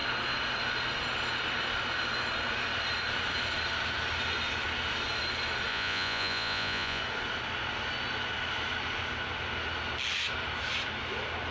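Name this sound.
train, osprey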